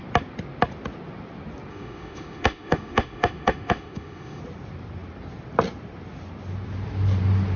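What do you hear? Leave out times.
Large kitchen knife chopping fresh herbs and garlic on a wooden cutting board.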